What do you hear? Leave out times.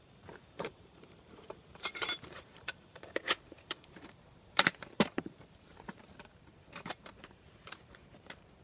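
Camp gear being handled: a canvas bag's buckle unfastened, the bag rummaged through and a metal canteen in a cloth cover pulled out, giving scattered sharp clicks, knocks and canvas rustles. A steady high insect drone runs underneath.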